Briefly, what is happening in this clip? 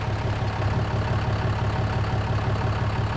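Vehicle engine running with tyre and road noise while driving on a gravel road.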